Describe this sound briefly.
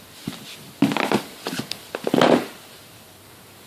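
Scattered clicks, knocks and rustles of handling noise in a small tiled room.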